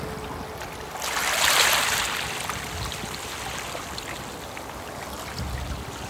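A small stream flowing and babbling steadily over a low rumble, with a brief louder rush of water about one and a half seconds in.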